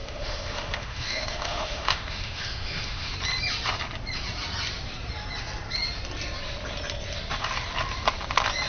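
Oreo biscuits being snapped and broken into pieces by hand: scattered light cracks and crunches, with birds chirping in the background.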